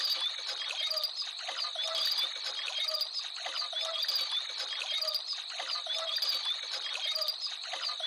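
Battery-operated toy cows' walking mechanisms running, a steady rattling whir with a beat about once a second.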